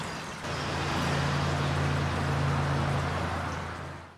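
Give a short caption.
Shallow stream water running over a stony bed, a steady rushing sound.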